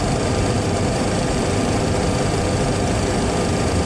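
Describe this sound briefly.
Boeing 737 Classic simulator's engine sound.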